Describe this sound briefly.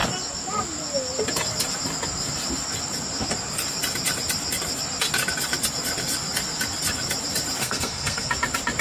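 A steady, high chorus of insects.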